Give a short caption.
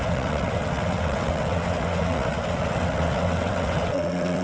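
Heavy farm machinery running: a New Holland CR8.80 combine harvester working through maize, with a Fendt Vario 820 tractor and tipping trailer driving alongside. The steady engine and machine sound shifts abruptly several times as the shots change.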